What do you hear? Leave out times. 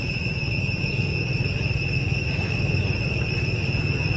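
Steady high-pitched insect drone: one unbroken tone with overtones, holding its pitch throughout, over a faint low rumble.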